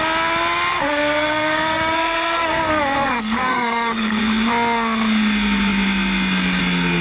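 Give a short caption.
Honda CB1000R's inline-four engine heard from on board at racing speed, with rushing wind. The engine note sags and rises through the corners.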